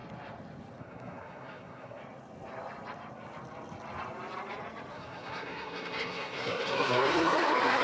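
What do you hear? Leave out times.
Electric ducted-fan speed model with a Wemotec impeller making a fast pass.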